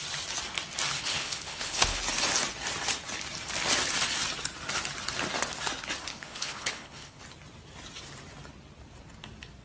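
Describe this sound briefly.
Paper food wrapper being opened around a bun, crinkling and tearing.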